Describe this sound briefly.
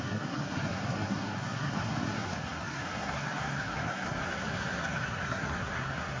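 Toyota Land Cruiser Troopcarrier driving slowly up a dirt driveway and pulling up.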